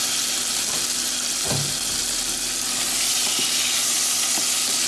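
Pork cubes sizzling loudly in a pan as they fry in their own rendered fat, no oil added, with a spatula stirring and knocking against the pan a few times over a steady low hum.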